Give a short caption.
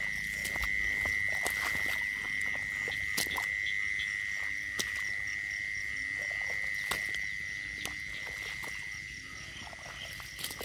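Frogs calling as a continuous high-pitched chorus, with scattered sharp clicks and taps over it.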